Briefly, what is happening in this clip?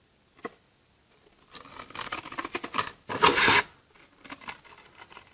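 Scissors cutting through red card.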